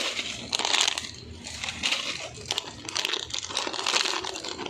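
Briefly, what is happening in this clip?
Foil snack packets crinkling in irregular bursts as they are grabbed and handled by hand.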